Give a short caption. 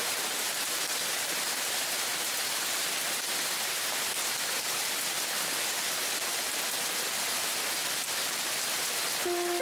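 Steady rain falling, an even hiss that neither builds nor fades.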